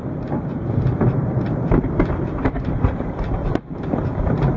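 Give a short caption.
Fireworks display.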